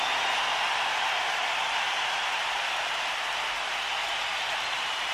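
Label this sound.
crowd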